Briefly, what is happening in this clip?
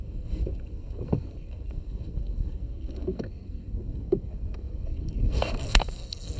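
Wind buffeting the microphone and water lapping against a small open boat, a steady low rumble with scattered light knocks.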